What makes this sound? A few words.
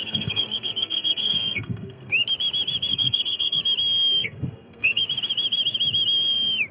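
whistling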